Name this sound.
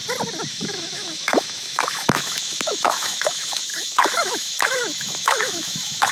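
chopping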